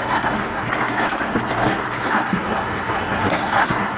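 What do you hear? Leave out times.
A Saint Bernard and a Doberman moving about close by, making an irregular run of light clicks and rustles.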